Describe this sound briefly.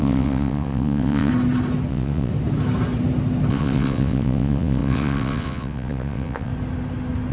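A heavy truck engine running steadily at idle with a constant droning hum.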